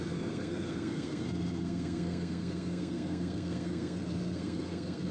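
Kubota DC-70 combine harvester's diesel engine and threshing machinery running steadily while harvesting rice, a continuous drone with a low hum that grows a little stronger about one and a half seconds in.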